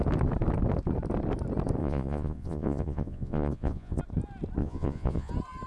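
Wind buffeting the microphone in rapid, irregular low thumps, loudest in the first second or so, under distant shouting from players on the field. One call is held near the end.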